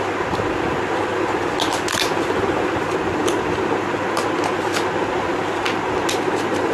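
Cardboard puzzle-cube box being handled: scattered short clicks and taps as the cube is fitted back into the box and its flaps are closed, with a cluster of louder ones a little over one and a half seconds in, over a steady background hiss.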